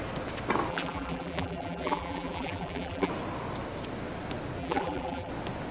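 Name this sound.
tennis ball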